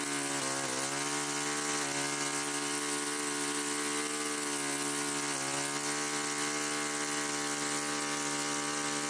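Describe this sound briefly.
Small Saito four-stroke glow engine running on a test stand.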